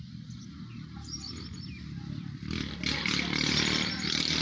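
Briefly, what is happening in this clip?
A motor vehicle passing.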